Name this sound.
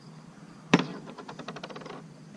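click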